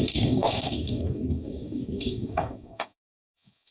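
Kitchen handling noises: a few sharp clicks and taps over a low steady hum, which cuts off abruptly about three seconds in, leaving near silence with a faint tick or two.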